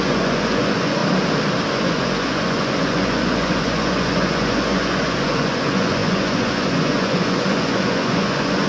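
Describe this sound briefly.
Steady, even hiss of background noise with nothing else standing out.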